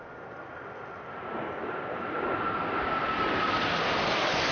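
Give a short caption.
A formation of Kawasaki T-4 jet trainers, each with twin turbofan engines, passing by.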